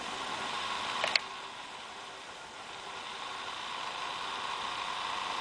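Acer Aspire 5755G laptop's cooling fan blowing steadily through the side vent, a hissing whir with a hum near 1 kHz. It dips slightly and then grows louder after the middle. A sharp click sounds about one and a half seconds in. The owner regards the fan as defective for being so loud.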